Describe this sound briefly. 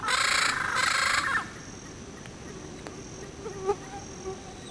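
Yellow-headed Parrots (Amazona oratrix) calling noisily.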